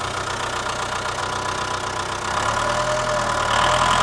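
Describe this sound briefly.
Tractor engine running steadily.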